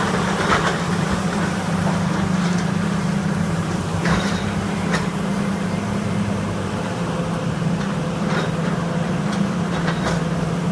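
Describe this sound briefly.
Komatsu PC400 hydraulic excavator's diesel engine running steadily under load, with scattered crashes and crunches of brick and debris as its demolition grapple tears at the building.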